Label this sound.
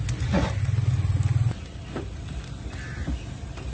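pottery trimming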